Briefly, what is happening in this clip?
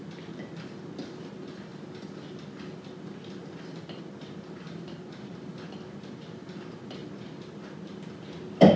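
Light ticks and scrapes of a spatula scraping an egg-and-cream mix out of a mixing jug into a bowl, over a low steady hum.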